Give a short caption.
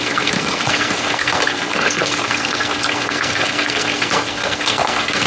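Whole fish pan-frying in hot oil: a steady sizzle with frequent sharp crackles and pops, over a constant low hum.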